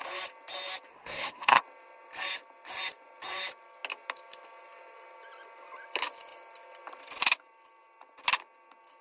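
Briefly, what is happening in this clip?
Brad nailer firing 18-gauge brad nails into a plywood drawer box: scattered single sharp shots.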